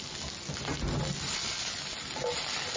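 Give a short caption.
Sliced red bell pepper and green chilies sizzling in oil in a frying pan, the pan shaken to toss them.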